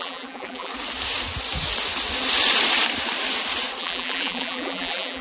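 Ferns and undergrowth rustling as they are grabbed and pulled aside by hand, swelling louder about halfway through.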